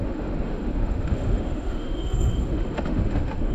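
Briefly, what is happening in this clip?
Electric mountain bike rolling down a dirt singletrack: knobby tyres crunching over dirt and stones, with the chain and frame rattling and clattering over bumps. A thin high whine comes and goes.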